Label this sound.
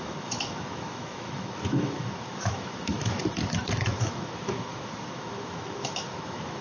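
computer keyboard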